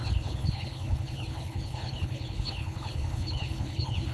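Chickens peeping: many quick, high chirps that fall in pitch, one after another, over a low steady rumble.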